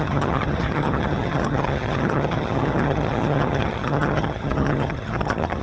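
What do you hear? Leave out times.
Wind buffeting the microphone over the wash of small surf breaking on a sandy beach.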